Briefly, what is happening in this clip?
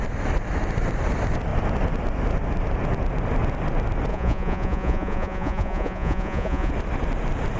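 Niagara's Horseshoe Falls pouring over its crest, a loud, steady, dense rushing noise with deep rumble.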